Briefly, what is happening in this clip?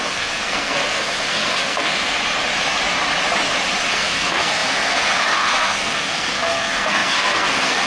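Steam locomotives hissing as they vent steam, with scattered short knocks and clanks.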